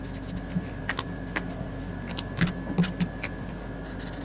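Felt-tip markers being swapped: a handful of short, sharp plastic clicks as markers are capped, uncapped and set down, followed near the end by the faint scratch of a marker tip on paper.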